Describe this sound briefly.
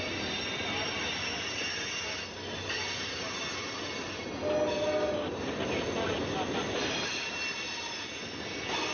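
Loaded freight cars of a mixed manifest train rolling past close by, their steel wheels squealing against the rails in several steady high-pitched tones over a continuous rumble and clatter.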